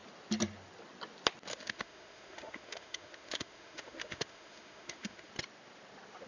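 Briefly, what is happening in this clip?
Irregular wooden knocks, scrapes and metallic clinks as a log is levered and rolled up timber ramps with long-handled log tools.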